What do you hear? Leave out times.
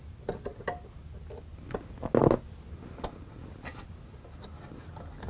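Needle-nose pliers working a wire bail strap off a refrigerator compressor's start device: scattered small metal clicks.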